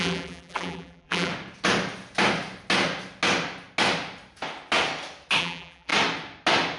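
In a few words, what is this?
hammer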